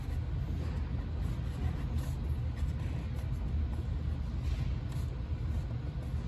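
A steady low rumble with a cloth rubbing over the instrument cluster's clear cover in a few faint wiping strokes.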